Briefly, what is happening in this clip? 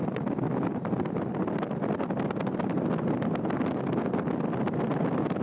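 Strong, steady wind buffeting the microphone high up on an open tower, a dense, loud rushing noise.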